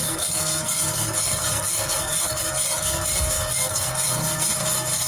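Steel wire brush scrubbing a fresh flux-cored (gasless MIG) weld bead on steel, in quick back-and-forth strokes of about four a second, scraping off the slag and spatter.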